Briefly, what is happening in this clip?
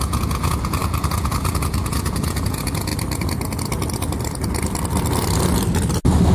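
Loud open-exhaust drag-race engines running at low speed as the cars roll past.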